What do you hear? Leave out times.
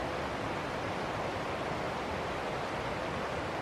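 Rocky stream rushing and splashing over small rapids and cascades in a steady, unbroken flow.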